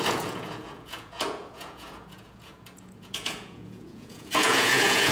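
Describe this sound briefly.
Manual rail tile cutter's scoring wheel scraping across a rectified ceramic tile.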